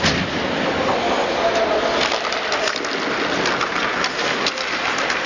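Ice hockey play in a rink: sticks clacking on the ice and against each other and skates scraping, many short sharp clicks over a steady noisy din, with voices in the hall. The sound drops out for an instant just after the start.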